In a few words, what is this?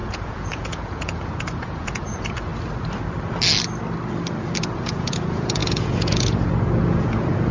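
engine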